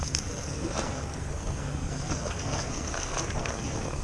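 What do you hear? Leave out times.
Steady outdoor noise of a calm sea at the shore and light wind on the microphone, with faint scattered ticks from handling a fishing lure and line.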